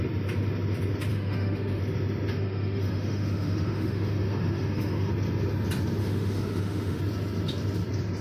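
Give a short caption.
Hoover Dynamic Next tumble dryer running with clothes tumbling in the drum: a steady motor and fan hum with a low drone, broken by occasional sharp clicks.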